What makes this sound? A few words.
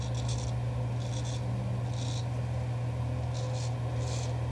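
straight razor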